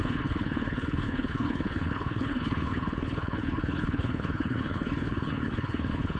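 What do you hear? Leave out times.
Dirt bike engines idling at an enduro start line, a steady, even running note.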